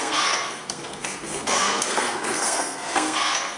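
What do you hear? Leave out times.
Automatic edge lining machine for lever arch files running on glossy paper: a loud, dense mechanical clatter with a quick run of knocks and short high-pitched tones.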